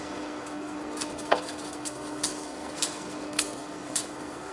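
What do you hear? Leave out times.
Heavy-duty face lathe running with a steady hum, with irregular sharp metallic clinks and knocks over it.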